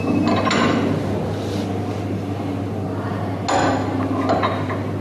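Slotted metal dead weights being set down on a load cell's weight hanger, adding one kilogram for a calibration step. Two clinks, one about half a second in and a sharper, briefly ringing one about three and a half seconds in, over a steady low hum.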